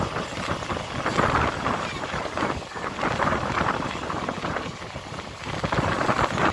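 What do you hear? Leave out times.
Moving passenger train running along the track, its wheels and coaches clattering, heard from an open coach door with rushing wind noise that swells and fades.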